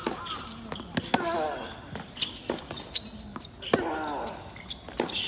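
A tennis ball bounced on a hard court, sharp knocks about once a second, with crows cawing in between.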